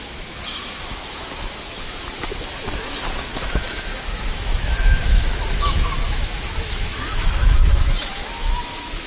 Piata Mare Sibiu
Children playing in the main square with water